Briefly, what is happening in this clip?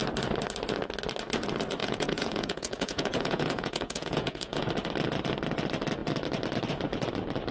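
Starship Super Heavy booster's 33 Raptor engines during ascent: a loud, continuous crackling rumble that never lets up.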